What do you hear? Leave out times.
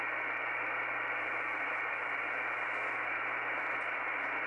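Icom IC-R8500 communications receiver in upper-sideband mode on the 20-metre amateur band, putting out steady static hiss with no station on the frequency. The hiss is narrow, held to the voice band, with a faint steady low hum beneath it.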